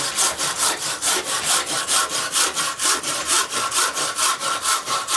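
Silky Sugoi 360 mm pull saw with an unsharpened blade cutting through a log, in fast, even rasping strokes at about five a second. The cut is duller and much less aggressive than a freshly sharpened blade's.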